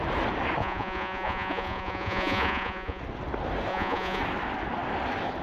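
Road traffic noise with wind rumbling on the microphone, swelling louder about two and a half seconds in.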